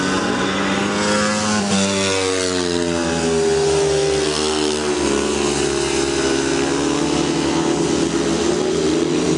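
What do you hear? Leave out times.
Speedway motorcycles' 500cc single-cylinder methanol engines racing, loud and continuous. The engine pitch sags and climbs again several times as the riders go into and out of the turns.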